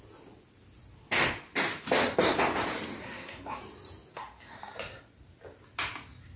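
Plastic knocks and clatter from a paint scoop and a refillable paint roller being handled over a paint bucket while paint is loaded into the roller: a cluster of sharp knocks between about one and a half and two and a half seconds in, then a few fainter taps.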